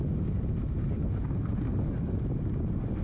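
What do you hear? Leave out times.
Steady wind buffeting the microphone from a moving car's open window, with road noise underneath.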